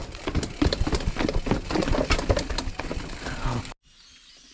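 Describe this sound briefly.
Mountain bike clattering over a rough trail descent: a dense, irregular run of knocks and rattles.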